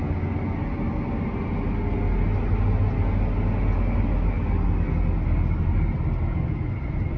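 John Deere 7R330 tractor under way at about 40 km/h, heard from inside the cab: its 9-litre six-cylinder diesel engine running steadily at around 1800 rpm, with steady driving noise.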